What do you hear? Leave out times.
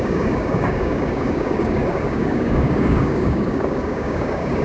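Steady engine and tyre noise of a car driving along a paved road, heard from inside the cabin.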